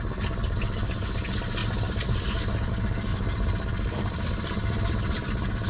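Small engine idling steadily aboard a boat, with scattered clicks and knocks over it.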